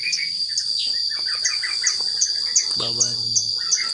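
Steady high-pitched insect drone with a regular chirp about four times a second, and a bird's quick chirping calls coming in short runs over it.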